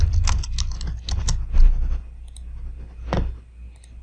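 Computer keyboard typing: a quick run of keystrokes over about two seconds, then a few scattered ones and a single louder click a little past three seconds in.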